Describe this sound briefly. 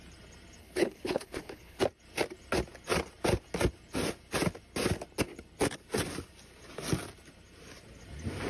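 A plastic snow brush's scraper blade hacking and scraping at packed snow and ice around a car's front tire.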